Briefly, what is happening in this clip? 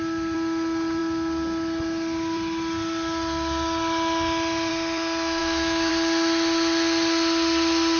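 Small high-speed RC cooling fans (Yeah Racing 'tornado' fans) running at full speed with a steady whine.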